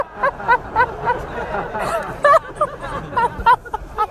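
A person in a cinema audience laughing hard: a rapid string of short 'ha' bursts, about three or four a second, with louder peaks near the middle and toward the end.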